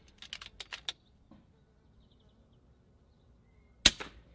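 A single shot from an FX Impact MKII .177 PCP air rifle about four seconds in: one sharp crack, with a fainter crack a split second after it. A few light clicks come about half a second to a second in.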